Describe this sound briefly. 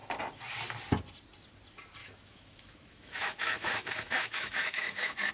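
Wood being sawn by hand.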